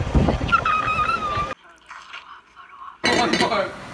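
Rumble and wind noise of a golf cart ride with a voice over it. After a quiet gap, from about three seconds in, a glass lid clinks against a glass bowl of spaghetti.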